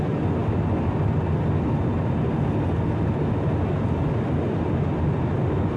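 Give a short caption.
Steady cabin noise of a jet airliner in flight, heard inside the cabin beside the wing engine: a constant low rumble of engine and rushing air.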